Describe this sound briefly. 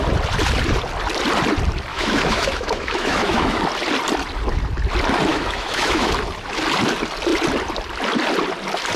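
River water rushing and splashing.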